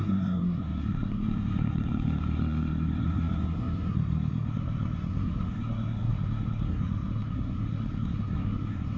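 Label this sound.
motorcycle engine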